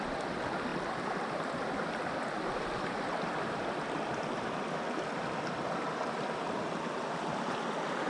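Steady rushing of fast-flowing water, an even, unbroken roar.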